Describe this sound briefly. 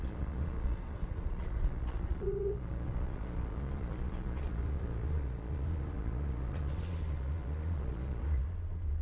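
Stadler RegioShuttle (class 650) diesel railcar heard from the driver's cab, its underfloor diesel engine running with a deep steady drone.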